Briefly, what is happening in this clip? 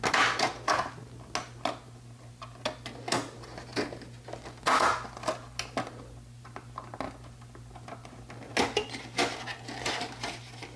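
Clicks, taps and light metallic knocks from a monitor's power-supply circuit board and its sheet-metal bracket being handled and fitted together, over a steady low hum.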